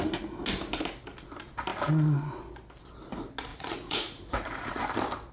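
Brass .223 cartridges clinking as they are picked from a cardboard ammo box and clicked one at a time into a rifle magazine through a magazine speed loader: a string of irregular sharp clicks and light metallic taps.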